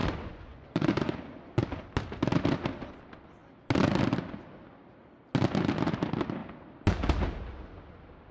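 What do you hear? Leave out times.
Aerial fireworks display: a lone bang.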